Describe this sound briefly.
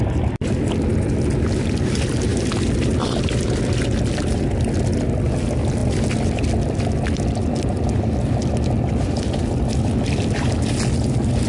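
Water splashing and running off a fine-mesh fishing net dragged through wet mud and shallow water, over a steady low rumble.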